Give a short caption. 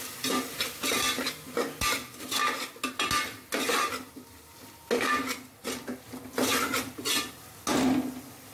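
Onions, tomatoes and green chillies sizzling as they fry in an aluminium pot, stirred with a spoon.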